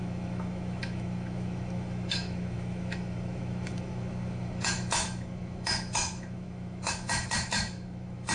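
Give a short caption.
Sharp metal taps on a socket driving a bearing into a heated aluminium engine case half.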